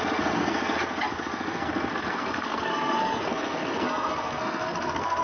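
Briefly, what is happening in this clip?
Single-cylinder diesel engine of a two-wheel walking tractor running under load as it pulls a trailer across a ditch, a steady chugging knock whose pitch rises and falls as the throttle changes.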